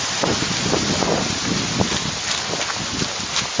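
Footsteps and rustling through forest grass and undergrowth as a person starts walking, then jogging, over a steady outdoor background hiss.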